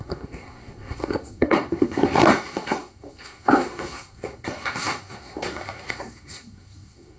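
A smartphone's cardboard retail box being opened and handled: the lid is slid off and set down, with a string of scrapes, taps and rustles. The loudest scraping comes about two seconds in, and a sharp knock follows just under four seconds in.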